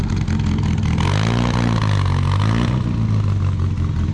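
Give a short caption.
Classic Mini's 850 A-series engine on twin carburettors, freshly rebuilt and running with the choke pulled out, exhaust through a Ferrari silencer.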